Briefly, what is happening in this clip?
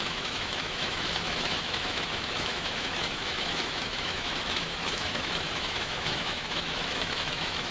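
Steady heavy rain falling, an even patter of many drops without pause or change.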